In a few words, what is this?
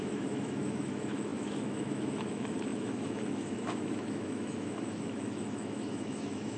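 construction machine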